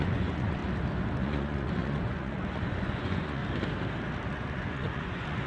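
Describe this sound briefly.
Road and engine noise inside a moving car's cabin.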